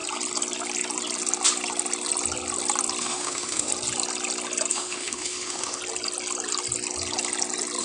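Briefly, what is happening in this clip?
Aquarium water bubbling and trickling steadily, stirred by aeration, over a low steady hum.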